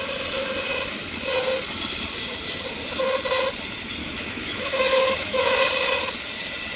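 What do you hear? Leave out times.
Band saw cutting a curve through a thick pine board: a steady mechanical whir, with a louder hum that swells and fades several times as the blade bites into the wood.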